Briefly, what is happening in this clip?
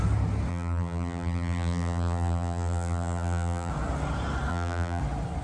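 Steady low rumble of road traffic and car engines.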